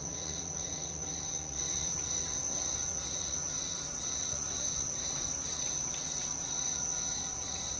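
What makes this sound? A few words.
insects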